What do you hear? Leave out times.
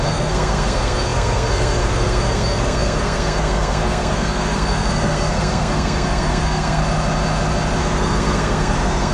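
Ship's engine room at sea: the large diesel main engine and the diesel generator sets running together in a loud, steady din.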